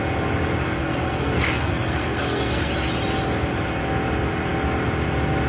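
Steady outdoor background noise with a low rumble. A single sharp click comes a little under one and a half seconds in, followed by a faint, high, descending bird trill.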